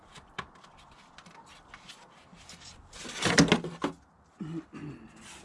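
Plastic engine cover of a Ford 3.5-litre EcoBoost being worked loose from its mounts and lifted off by hand: scattered light plastic clicks and rubbing, with a louder burst about three seconds in.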